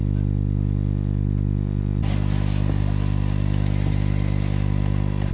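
Microwave oven running with a steady low electrical hum. From about one and a half seconds in, a hiss with a few faint clicks joins it for about three seconds, then stops.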